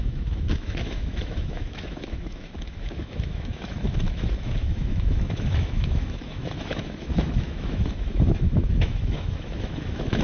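Wind buffeting the microphone: a loud, gusting low rumble that swells and eases, with a few short knocks or clicks scattered through it.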